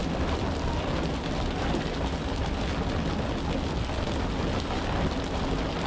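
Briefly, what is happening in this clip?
Fishing boat's engine running steadily under a constant rain-like rushing of water.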